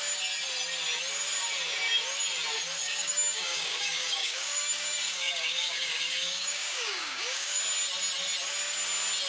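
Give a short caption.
Angle grinder cutting steel. Its high whine dips in pitch again and again as the disc bites and binds up in the cut.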